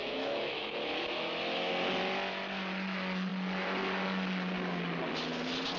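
A 1966 Ford Mustang's engine revving hard under acceleration, its pitch rising and falling, with a steadier held note in the middle, over a steady hiss of tyres on a dirt road.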